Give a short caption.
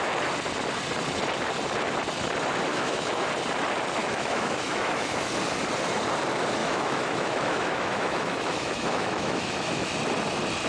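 Steady wind rush on the microphone of a vehicle travelling at highway speed, with engine and road noise from the motorcycles riding alongside mixed in.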